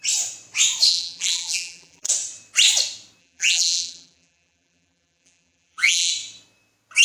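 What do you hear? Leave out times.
Baby monkey giving short, high-pitched squealing cries, singly and in quick runs of two to four, with brief pauses between: angry fussing before it falls asleep.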